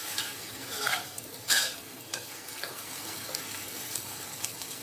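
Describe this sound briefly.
Vegetables sizzling as they stir-fry in a steel wok.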